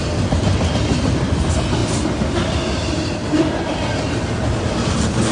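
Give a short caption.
Loaded double-stack well cars of a Norfolk Southern intermodal freight train rolling past at close range: a steady rumble of wheels on rail.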